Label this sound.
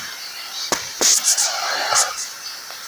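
click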